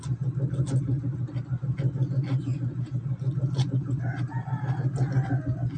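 Crisp crunching and chewing of raw cucumber, heard as scattered sharp crunches over a steady low hum. A rooster crows in the background about four seconds in.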